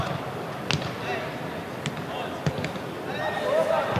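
Footballs being kicked during a passing drill: a few sharp thuds of boot on ball at irregular gaps, one close pair near the end, over distant players' voices and shouts.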